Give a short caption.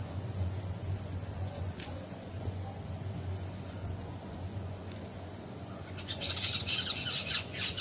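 Crickets singing: a steady, high-pitched continuous trill.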